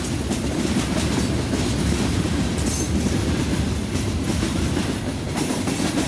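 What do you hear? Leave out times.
Freight train cars rolling past close by: a steady rumble of steel wheels on the rails with clickety-clack over the rail joints.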